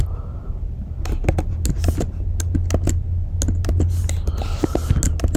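Keys tapped on a computer keyboard while editing code: irregular sharp clicks, a few of them in quick runs, over a low steady hum.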